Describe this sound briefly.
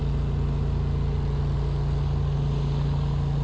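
Commercial hot-water pressure washer rig running steadily: a constant engine hum with a steady hiss of water spray from a surface cleaner working concrete.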